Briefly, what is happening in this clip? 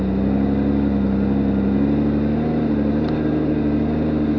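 1997 Lexus LX450's 4.5-litre straight-six engine running at a low crawl with a steady drone.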